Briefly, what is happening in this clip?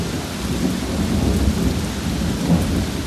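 Steady rain with rolling thunder: long low rumbles swell and fade one after another.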